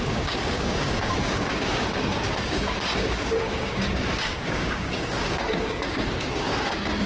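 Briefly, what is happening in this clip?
CSX freight train's cars rolling past at steady speed, wheels clacking and knocking irregularly on the rails over a continuous rumble.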